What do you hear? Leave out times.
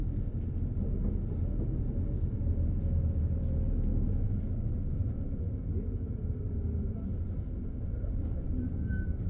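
Cabin sound of a Volgabus-4298.G4 city bus with a Weichai WP5NG200E51 natural-gas engine pulling away from a stop.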